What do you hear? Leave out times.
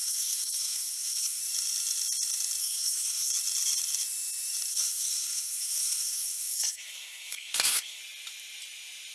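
Bandsaw running steadily as its blade cuts a notch into the steel dagger tang, a thin high whir.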